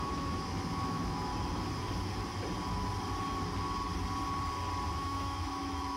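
Loud, steady machinery noise of a container ship heard on an outside deck: a constant drone with a steady whine, under a low rumble of wind on the microphone. It starts suddenly at the beginning.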